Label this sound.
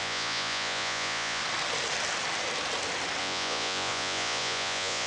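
model train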